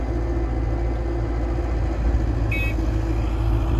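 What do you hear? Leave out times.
Heavy construction machinery's diesel engine running steadily with a low rumble and a humming tone.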